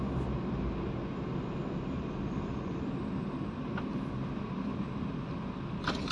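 Steady low road and engine rumble heard from inside a moving car's cabin, with a couple of short light clicks near the end.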